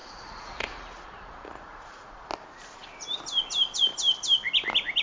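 A songbird singing a quick run of high, downward-sweeping notes, about three a second, which ends in a few lower notes. A few sharp clicks come in the first half.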